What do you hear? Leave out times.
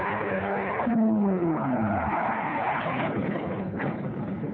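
Open-wheel-style sports racing car's engine dropping sharply in pitch as the car slides off the track into the dirt with a rough, noisy scrabble.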